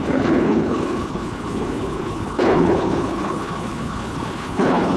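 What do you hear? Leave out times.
Weichai diesel engine of a DL-360 wheeled rotary drilling rig running as the rig drives.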